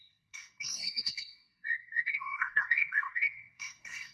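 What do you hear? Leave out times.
White-rumped shama (murai batu) calling in a string of short phrases: rattling 'kretekan' chatter alternating with sharp high notes and clicks, with brief pauses between phrases.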